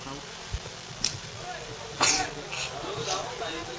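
A person's voice near the microphone: faint talk, with a few short breathy bursts, the strongest about two seconds in, like a cough.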